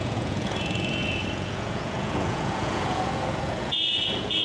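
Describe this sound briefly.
Street traffic running steadily, with a vehicle horn honking.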